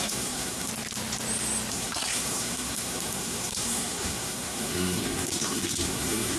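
A ladle stirring thick soup in a crock pot: faint wet squishes and a few sharp clicks of the ladle against the pot, over a steady low hum that gets louder about four and a half seconds in.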